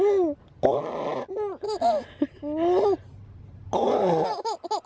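Baby laughing in a string of short giggles that rise and fall in pitch, answering two bursts of a breathy noise an adult makes with the mouth, which the adult calls the most annoying noise.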